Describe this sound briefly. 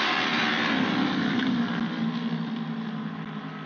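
Several auto-race motorcycles running their engines on their trial laps.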